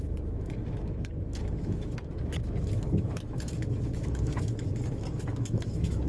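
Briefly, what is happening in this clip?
Steady low rumble of a motor vehicle, with scattered light clicks and knocks throughout.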